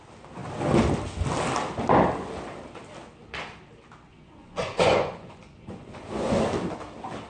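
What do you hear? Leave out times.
Bubble wrap and plastic sheeting rustling and a long cardboard box scraping and knocking as a bubble-wrapped rear diffuser is unpacked and pulled out. The sounds come in irregular bursts.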